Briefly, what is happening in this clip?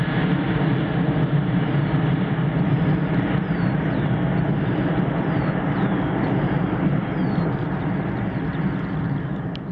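An Antonov An-124's four Progress D-18T turbofan engines running.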